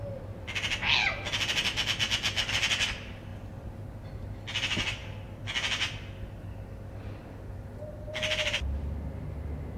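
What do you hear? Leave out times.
Eurasian magpies giving their harsh rattling chatter in about nine loud bursts.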